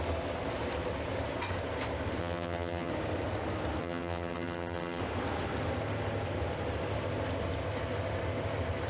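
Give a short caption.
Modified 4x4 pulling truck's engine running hard and steady through a pull, a loud, unbroken drone.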